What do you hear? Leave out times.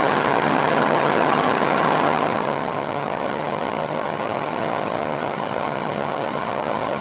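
Steady rushing of a clear mountain river running fast over rocks.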